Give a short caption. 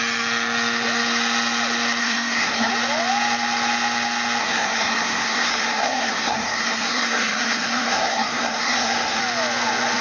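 A 30-year-old Foredom flexible-shaft tool, used as the spindle of a home-built Arduino/GRBL CNC mill, runs with a steady whine. Over it the mill's stepper motors sing.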